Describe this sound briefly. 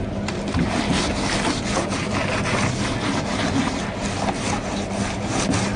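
Cloth rubbing and wiping over a motorcycle's plastic body panels.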